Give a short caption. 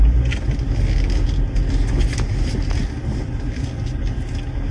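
Low, steady rumble of road and drivetrain noise inside a 2015 Chevrolet Impala's cabin as the car rolls slowly toward a stop.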